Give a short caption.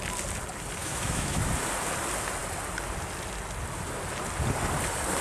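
Small waves breaking and washing up the beach in a steady surf, with wind rumbling on the microphone.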